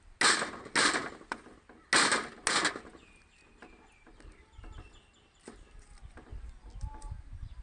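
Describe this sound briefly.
The flat of a cleaver smacks garlic cloves on a wooden chopping block, crushing them.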